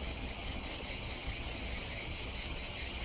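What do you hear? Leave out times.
Cricket chirring.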